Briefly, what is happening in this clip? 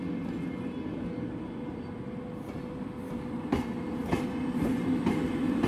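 VR double-deck passenger carriages rolling slowly past, their wheels clicking irregularly over the rails.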